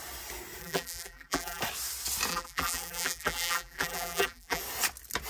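Bone folder rubbed over paper, pressing down freshly glued paper: a run of irregular scraping strokes with small taps.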